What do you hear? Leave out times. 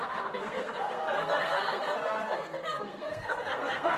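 Canned sitcom laugh track.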